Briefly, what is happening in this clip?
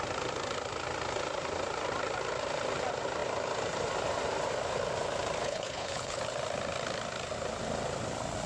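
Helicopter descending and coming in to land close by, its rotor and turbine making a steady loud whir.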